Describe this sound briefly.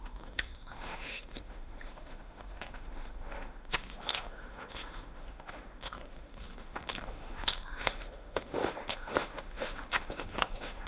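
Close-miked eating of biryani by hand: chewing and biting with many small sharp clicks throughout, and fingers working through the rice on the plate.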